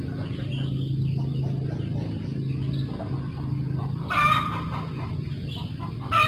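A chicken calling twice, two short, loud squawks about two seconds apart, over a steady low hum.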